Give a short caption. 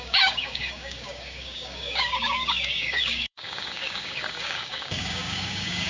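Short animal and bird calls over outdoor background sound.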